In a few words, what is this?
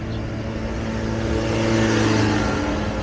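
car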